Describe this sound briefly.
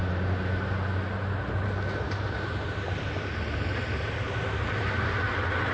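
Cars pass on the road over a steady low rumble.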